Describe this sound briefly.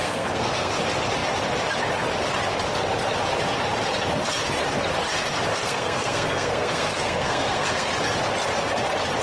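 A long rake of empty narrow-gauge sugar-cane wagons rolling past, a steady clattering rumble with irregular clicks of the wheels over the rail joints.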